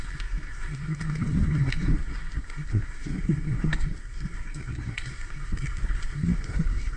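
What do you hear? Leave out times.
Underwater ambience picked up by a camera while freediving: a low churning rumble of moving water with scattered sharp clicks and crackles over a steady hiss.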